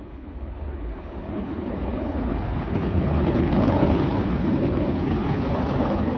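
F-35A Lightning II's single Pratt & Whitney F135 turbofan in afterburner: loud, even jet noise from the climbing fighter. It eases at first, then builds back up over the next few seconds and holds steady.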